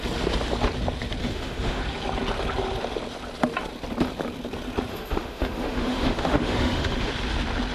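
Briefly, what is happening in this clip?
Mountain bike, a Giant Trance 29, rolling over a trail covered in dry fallen leaves: the tyres run through the leaves with frequent clicks and rattles, mixed with wind noise on the microphone.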